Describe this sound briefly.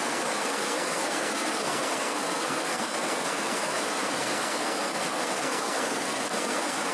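Shallow, stony mountain stream rushing steadily over rocks and a small riffle.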